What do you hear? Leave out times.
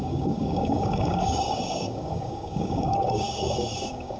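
Scuba diver breathing through a regulator underwater.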